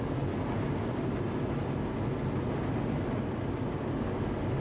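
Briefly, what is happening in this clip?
Heavy downpour hitting a moving car, mixed with tyre and engine noise: a loud, steady rush.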